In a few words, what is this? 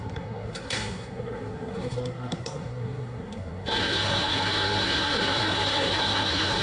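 coffee grinder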